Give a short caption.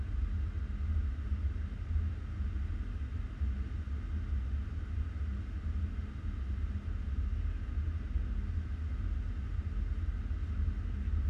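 Steady low rumble of a Boeing 757 in flight on approach, heard inside the cockpit: airflow and engine noise without change.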